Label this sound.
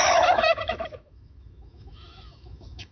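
rooster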